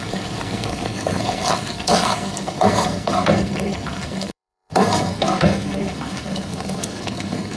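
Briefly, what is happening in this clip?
Red chilli paste frying and sizzling in a pan while a metal slotted spatula stirs it.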